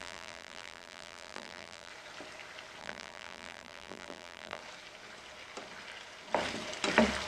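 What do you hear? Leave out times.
Potato chunks frying in oil in a non-stick pot with a steady sizzle, stirred by a spatula that knocks and scrapes against the pan in several bouts.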